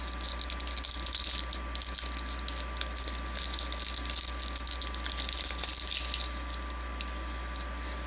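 A Cadbury Wispa bar's wrapper crinkling as it is peeled open by hand: a quick, irregular run of small crackles that thins out near the end.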